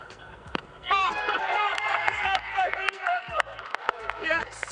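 A group of cricket fielders shouting and cheering together, starting about a second in, as the hat-trick wicket falls.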